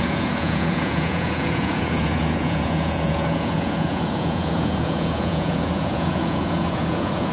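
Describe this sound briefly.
Kubota DC93 combine harvester's diesel engine and threshing machinery running steadily while it harvests rice, a loud, even drone.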